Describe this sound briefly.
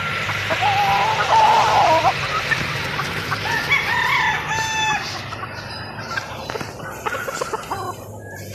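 Roosters crowing with some clucking among them.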